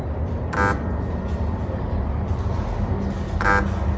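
FNIRSI SWM-10 handheld battery spot welder firing twice through copper electrode pens, welding a nickel strip onto a cylindrical lithium cell. Each weld is a short, sharp snap with a brief beep, about three seconds apart.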